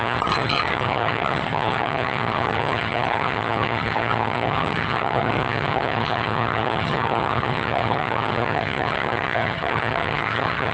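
Heavy rain falling steadily, a dense, even hiss, with a brief clink of a metal pan about half a second in.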